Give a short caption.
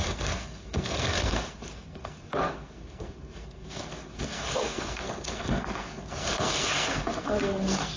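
Scissors cutting through the packing tape of a cardboard shipping box, an irregular string of scrapes, snips and tape tearing.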